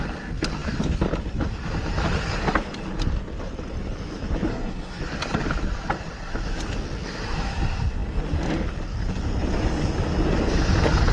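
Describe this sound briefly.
A mountain bike ridden down an enduro trail: wind buffeting the microphone over tyre noise, with frequent knocks and rattles from the bike over rough ground.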